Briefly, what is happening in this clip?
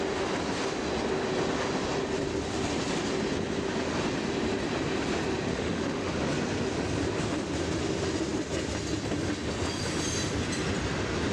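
Freight train passing at speed: the steady rumble of its cars and the clatter of steel wheels on the rails, with a steady mid-pitched tone running through it.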